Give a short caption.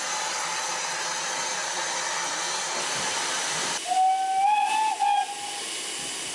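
Steam locomotive hissing loudly and steadily with escaping steam.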